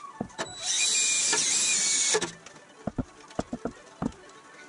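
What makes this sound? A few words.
cordless drill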